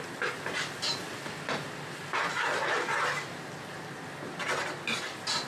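A spoon scraping and clinking against a karahi in irregular strokes, stirring onions and garlic-ginger paste as they fry in ghee, with a steady sizzle underneath; a denser spell of scraping comes about two seconds in.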